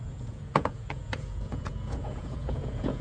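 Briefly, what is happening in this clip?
A small engine running steadily with a low rumble, with a few sharp clicks and knocks over it.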